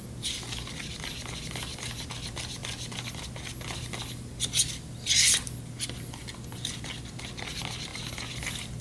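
A spoon stirring and scraping inside a small plastic tub of dehydrated milk, mixed for homemade milk paint and worked to get the clumps out. Soft rubbing strokes, with two brief louder scrapes about halfway through.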